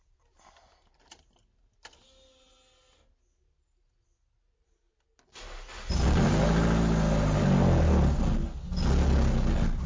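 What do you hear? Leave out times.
Nissan Silvia engine starting for the first time after a repair: a few faint clicks.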